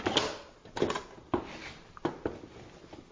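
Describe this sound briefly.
Scattered clicks, knocks and clunks from a tin lunch box being worked on by hand: a screwdriver on its metal lid, wooden blocks set down inside it, and the hinged tin lid swung open and shut.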